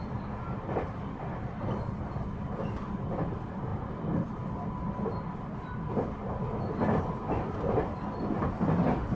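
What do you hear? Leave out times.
JR West 223 series 5000 electric multiple unit running along the line, heard from on board.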